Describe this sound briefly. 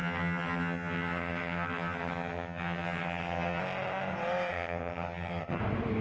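Rally car engine running hard on a stage, its pitch rising and falling as it revs through the gears.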